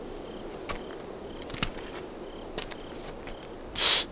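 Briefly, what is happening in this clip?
Crickets chirping steadily in a night ambience, with scattered faint clicks and scuffs.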